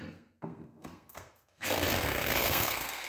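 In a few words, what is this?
rotary hammer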